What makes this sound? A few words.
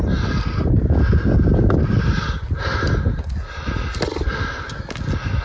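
breathing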